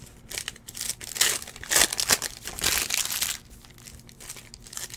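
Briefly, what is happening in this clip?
Foil wrappers of 2017-18 Optic basketball card packs being torn open and crinkled by hand, in many irregular bursts.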